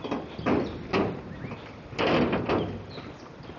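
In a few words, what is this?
footsteps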